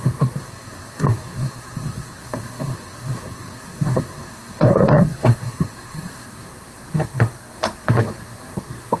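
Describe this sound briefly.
Irregular knocks, taps and scrapes of hands and a screwdriver working the amplifier panel out of the back of a speaker cabinet.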